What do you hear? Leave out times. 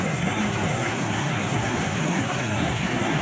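Steady, loud engine-like machine drone that runs on evenly without pauses or changes.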